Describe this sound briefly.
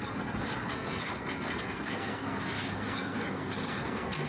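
2003 John Deere 330C LC crawler excavator running on its Deere diesel.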